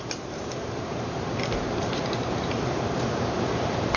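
Steady hiss of a commercial kitchen, with the stock pan and wood grill cooking under the ventilation, and a few light clicks as clam shells go into the pan.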